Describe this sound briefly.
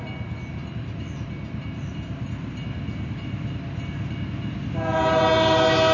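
Union Pacific freight locomotive air horn sounding a multi-note chord in five blasts, several short ones and the last one long and loudest. Underneath, the train's low rumble grows as it approaches the crossing.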